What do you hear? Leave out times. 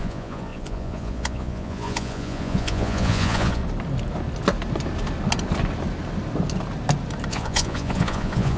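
Off-road 4x4 driven slowly over a rough, rutted dirt trail, heard from inside the cab.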